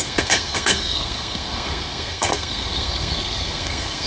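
A few quick, sharp knocks in the first second as a stick of wood is pushed into a metal Canway wood-gas camping stove to feed the fire, then a single louder clank about two and a half seconds in as the metal cooking pot is set back on the stove.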